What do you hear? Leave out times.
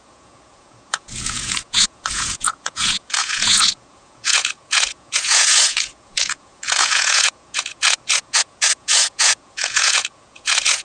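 Close-up handling of cracked pressed eyeshadow and its compact. It opens with a few crackles, like plastic wrapping.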